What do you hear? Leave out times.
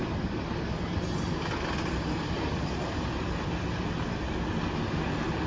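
Heavy truck's diesel engine running steadily at low speed as a tractor unit moves slowly across a yard.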